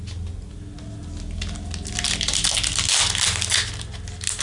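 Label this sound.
card pack wrapper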